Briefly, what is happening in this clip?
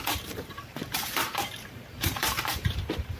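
A series of irregular sharp clicks and knocks, several in quick clusters.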